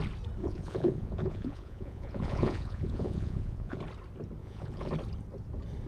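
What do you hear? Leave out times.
Hand-rowed boat under way.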